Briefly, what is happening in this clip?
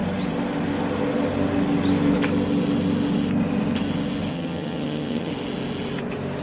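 Steady low hum of a motor or engine running, with a few faint clicks.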